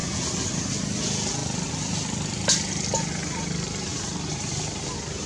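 A steady low engine rumble, as of a motor running nearby, with a single sharp click about two and a half seconds in.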